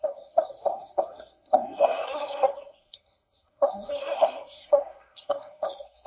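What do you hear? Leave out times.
A naked-neck mother hen brooding her newly hatched chicks, clucking in quick runs of short clucks broken by several longer drawn-out calls. Chicks peep faintly among the clucks.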